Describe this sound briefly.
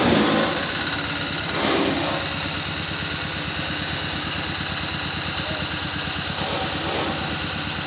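Generator engine running steadily while it powers an electric chaff cutter (straw cutter). There are a handful of brief louder bursts as straw goes through the cutter.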